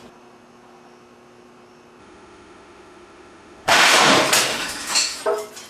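A compressed-air cannon fires at about 300 psi: a sudden loud blast about three and a half seconds in as the solenoid valve dumps the fire-extinguisher tank through the 1-inch barrel, then a rush of air dying away over about two seconds, with a couple of smaller knocks near the end.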